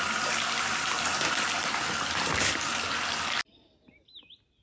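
Water running from a bathtub faucet into a jetted tub, a steady rushing that grows briefly louder about two and a half seconds in and cuts off suddenly about three and a half seconds in. Then quiet, with faint high bird-like chirps.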